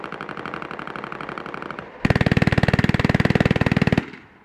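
MG 42 machine gun in 7.92×57 mm firing full-auto: two long bursts at its very high rate of fire, the shots running together into a rapid ripping stream. The second burst is louder and lasts about two seconds, then stops abruptly.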